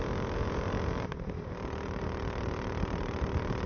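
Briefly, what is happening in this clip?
Racing kart engine running hard on a dirt oval, its pitch slowly rising and falling through the laps.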